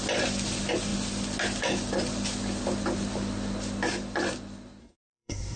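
Wooden spatula stirring onions and spice powders in a stainless steel frying pan: irregular clacks and scrapes against the pan over light sizzling, with a steady low hum underneath. The sound fades and cuts out completely for a moment about five seconds in.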